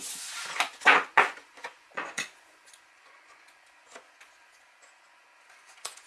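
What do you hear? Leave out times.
Scissors snipping the corners off cardstock at an angle.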